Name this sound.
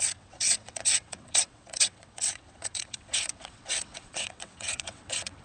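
ratchet wrench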